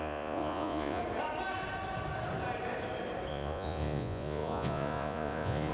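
Live sound of an indoor futsal game in a large echoing sports hall: players' voices calling over a steady din, with a sharp knock about four and a half seconds in, typical of the ball being kicked.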